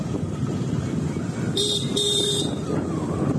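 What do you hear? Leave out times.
Steady motorbike engine and traffic noise on a busy street, with vehicle horns beeping.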